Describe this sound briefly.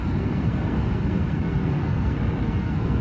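Jet airliner cabin noise heard from a window seat over the wing on descent.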